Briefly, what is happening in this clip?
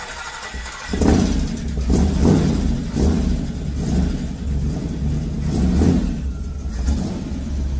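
Chevy 350 small-block V8 cold start.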